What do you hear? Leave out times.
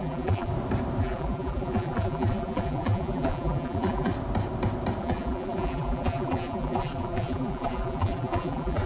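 A stylus tapping and scratching on a graphics tablet: irregular light clicks and scrapes throughout, over a steady low electrical hum.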